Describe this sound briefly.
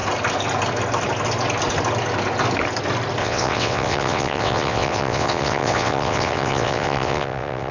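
Kitchen faucet running steadily into a stainless steel sink, with a couple of sharp knocks.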